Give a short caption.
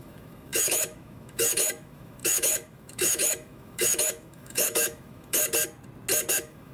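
Bluebird M15V micro wing servo, a coreless motor driving all-metal gears, whirring in short bursts as it swings a pointer arm between its throws in a centering test.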